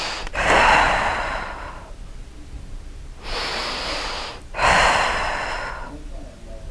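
A woman breathing slowly and deeply through a held exercise, with three long audible breaths, out, in and out again.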